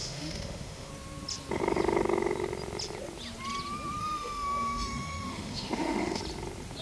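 Cheetah purring, a rough pulsing purr that swells loud about one and a half seconds in and again near the end, with quieter stretches between.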